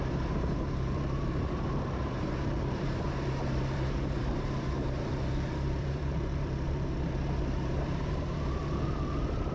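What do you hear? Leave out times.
Motorbike engine running steadily during a ride.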